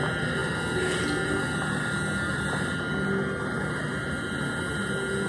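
Steady car engine and road hum heard inside the cabin while the car drives slowly.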